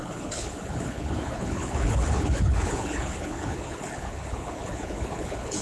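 Steady low background rumble that swells loud for about a second, around two seconds in, with a couple of faint small ticks.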